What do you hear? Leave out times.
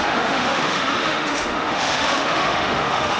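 Oxy-fuel welding torch flame burning with a steady hiss as it heats a cast iron casting up to brazing temperature.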